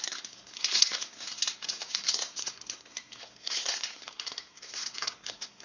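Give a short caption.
Foil wrapper of a Yu-Gi-Oh booster pack being torn open by hand, crinkling in irregular crackles.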